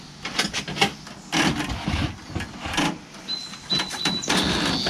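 Plastic pet carrier being handled, with irregular clicks, knocks, scrapes and rustling.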